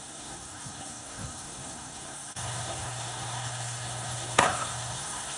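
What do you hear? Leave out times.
Diced apples frying in butter, sizzling steadily in a nonstick pan as a silicone spatula stirs them.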